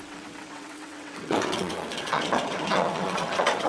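Elevator hum that stops about one and a half seconds in, then a run of mechanical clicks and rattles from the elevator door's lock and lever handle as the door is worked open.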